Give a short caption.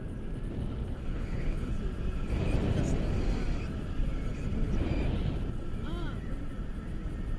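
Airflow buffeting the camera's microphone in flight on a tandem paraglider: a steady low rumble. Voices talk indistinctly at times.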